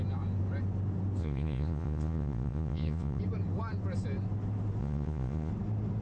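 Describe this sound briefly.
Steady low drone of a car's engine and road noise, heard from inside the cabin while driving.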